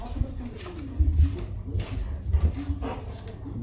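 A pet dog whining and barking, with a few dull low thumps.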